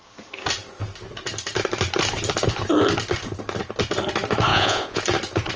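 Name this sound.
handling noise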